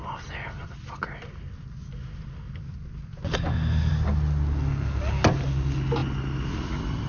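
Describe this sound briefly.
Hands and tools working on radiator hoses under a car.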